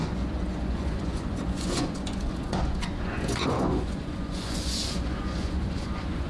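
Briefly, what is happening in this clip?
A flat-blade screwdriver seating small steel retaining rings into the grooves of check-ball repair sleeves in a steel transmission separator plate.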